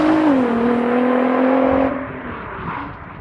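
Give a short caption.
Nissan GT-R Nismo's twin-turbo V6 accelerating hard away down the track.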